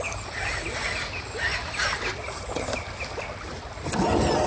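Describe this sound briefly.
The electric motors and gear drives of RC scale crawlers whine as they drive over rough ground.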